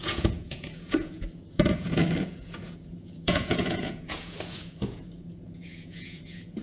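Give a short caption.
Kitchen handling noises on a countertop: irregular knocks and rubs of a plastic bowl, rolling pin and dough being put down, with the crinkle of cling film in between.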